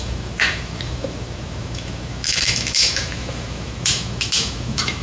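Snow crab leg shell cracking and snapping as it is broken open by hand: a single sharp crack, a quick cluster of crackles, then a few more snaps.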